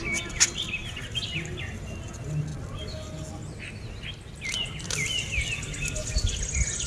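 Small birds chirping in quick short calls, with a high steady trill near the end. Hands handling plants and soil make rustling and a few sharp knocks while shallots are pulled from a grow bag.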